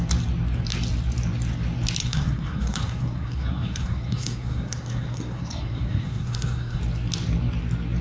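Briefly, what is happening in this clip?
Wood log burning on embers, crackling with irregular sharp pops.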